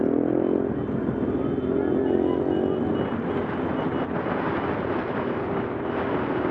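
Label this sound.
siren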